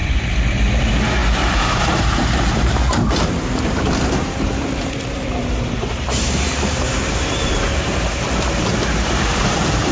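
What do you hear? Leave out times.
Heavy diesel earthmoving machinery, Komatsu bulldozers and dump trucks, running with a deep, steady engine rumble.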